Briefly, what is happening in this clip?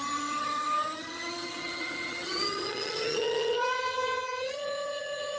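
Brushless RC ducted-fan motor spinning an Audi A4 turbocharger's compressor wheel in a 3D-printed housing: a loud whine that rises in pitch in steps as the throttle is turned up, holds at its highest.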